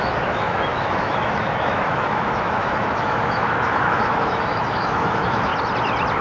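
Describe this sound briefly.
Steady outdoor background noise, a continuous rushing hiss, with many faint short bird chirps scattered through it.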